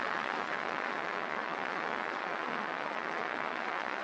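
Large audience applauding steadily, a dense even clapping that sets in sharply and keeps up without letting off.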